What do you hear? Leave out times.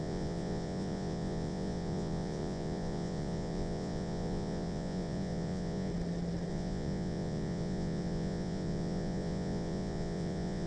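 Engine and 26x15 propeller of a large radio-controlled Pilatus PC-6 Porter model running steadily at one pitch while towing.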